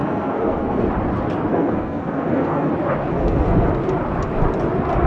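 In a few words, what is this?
jet aircraft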